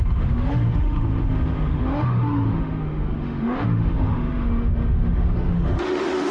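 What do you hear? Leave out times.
Audi R8 LMS GT4's 5.2-litre V10 racing engine at full throttle on track.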